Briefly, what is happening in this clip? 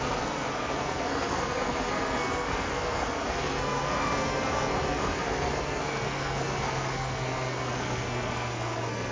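Honda CB650F's inline-four engine running under way at highway speed, with wind and road rush on the microphone.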